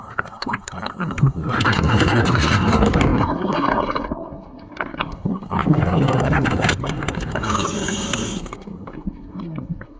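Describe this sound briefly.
Scuba diver breathing through a regulator underwater.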